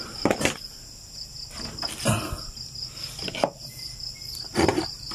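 Night insects chirping in a steady, rapidly pulsing high trill. Several knocks and thumps from things being handled on a wooden floor break in, the loudest about half a second in and near the end.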